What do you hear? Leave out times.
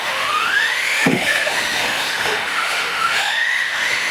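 Small electric motors of several radio-controlled UTVs whining, the pitch rising and falling as they speed up and slow down, with a few short knocks.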